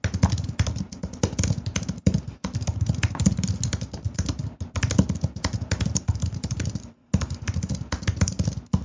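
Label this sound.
computer keyboard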